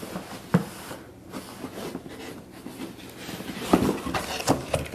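Gloved hands handling a long cardboard shotgun box on carpet: soft scuffing and rubbing with a few sharp knocks, one about a second in and two more near the end.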